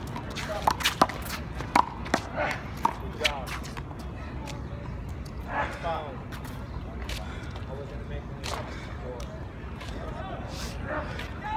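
Handball rally: a rubber handball slapped by hand and smacking off the concrete wall, about half a dozen sharp smacks in the first few seconds. After that the play stops, leaving only outdoor background and voices.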